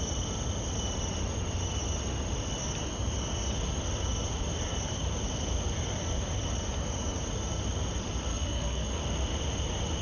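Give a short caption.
A steady chorus of insects.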